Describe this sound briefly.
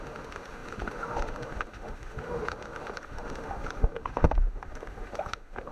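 Underwater noise picked up by a submerged camera: a steady muffled rush and gurgle of water, with a few sharp clicks.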